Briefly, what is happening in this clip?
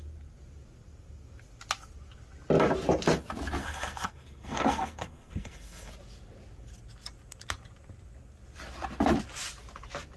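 Packaging being handled and unwrapped: bursts of crinkling and rustling with a few sharp knocks.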